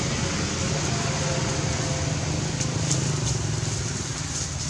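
A motor engine running steadily close by, a continuous low drone with no change in speed. A few faint high clicks or rustles come through about three seconds in and again near the end.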